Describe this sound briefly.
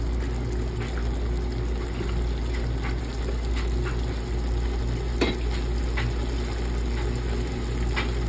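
Wooden spatula stirring a beef, onion and tomato masala in a stainless steel pot, the mixture sizzling, with a few sharp taps of the spatula against the metal.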